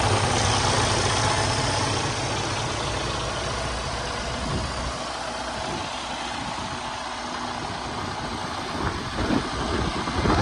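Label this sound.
truck engine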